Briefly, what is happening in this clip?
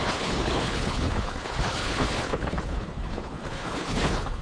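Strong wind buffeting the microphone over the rush of water along a sailboat's hull.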